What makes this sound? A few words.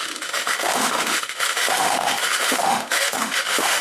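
candies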